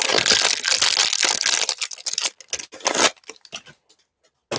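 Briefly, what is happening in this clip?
Plastic wrapper of a football trading-card hanger pack being torn open and crinkled in two long stretches.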